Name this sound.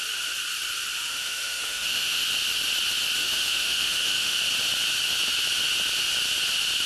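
cicada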